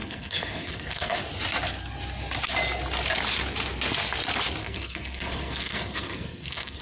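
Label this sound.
leaves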